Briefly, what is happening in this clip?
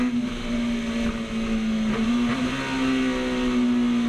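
Classic racing motorcycle engine heard from onboard at speed, held at high revs with brief dips in pitch at each gear change.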